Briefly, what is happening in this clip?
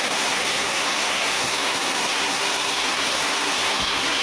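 Small waterfall cascading over rocks in a forest stream: a steady rushing of water.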